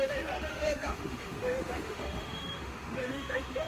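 Men's voices calling back and forth between two fishing boats, over a fishing boat's engine running steadily.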